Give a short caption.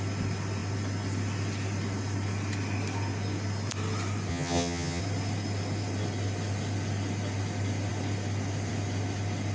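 Steady low hum of a small running machine, with a few faint clicks.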